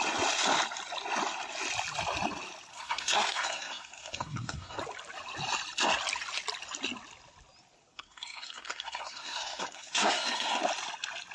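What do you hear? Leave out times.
Shallow pond water splashing and sloshing as a bamboo polo fishing basket is plunged down into it again and again.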